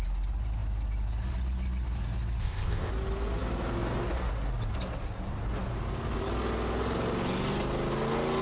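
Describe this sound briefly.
Old pickup truck's engine running at idle.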